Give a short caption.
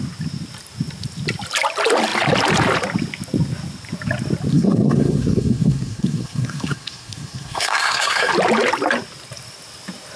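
Wooden canoe paddle strokes in calm water: the blade dipping and pulling.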